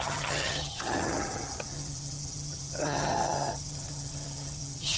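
A man's brief grunt, falling in pitch, about two and a half seconds in, with a short sharp noise near the end and light rustling early on, over a steady low hum.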